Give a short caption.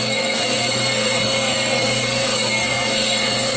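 Metal lathe running, turning a stainless steel plate against a cutting tool.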